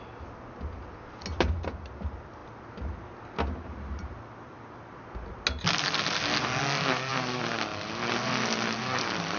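A few sharp clinks of cutlery and glass on plates over a low background. About five and a half seconds in, a string trimmer cuts in loud, its motor whine wavering in pitch as the line cuts weeds.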